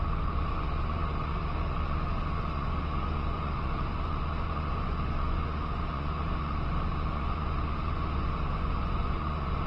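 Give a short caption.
Cessna 150's four-cylinder Continental O-200 engine and propeller droning steadily in flight, heard inside the cabin together with the rush of the airflow. The pitch and level hold constant.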